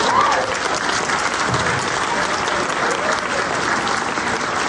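Audience applauding steadily, a roomful of hands clapping together.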